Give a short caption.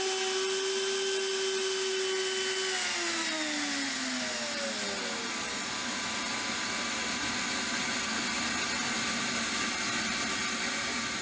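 Trim router spindle on a Shapeoko Pro CNC running at a steady high-pitched whine.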